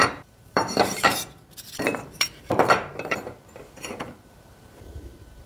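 Aluminium solar-panel mounting brackets clinking against each other and clattering as they are set down on a wooden workbench: a run of sharp metallic knocks for about the first four seconds.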